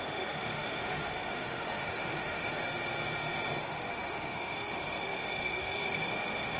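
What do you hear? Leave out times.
Handheld hot-air heat gun blowing steadily: an even rush of air with a thin high whine from its fan. It is warming a phone's original back-cover adhesive tape so it can be reused.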